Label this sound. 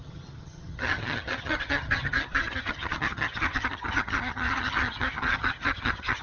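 duck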